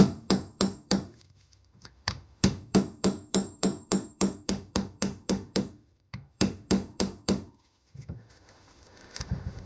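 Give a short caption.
Hammer tapping a steel chisel against the old inner bearing race on a motorcycle's steering stem, driving it off.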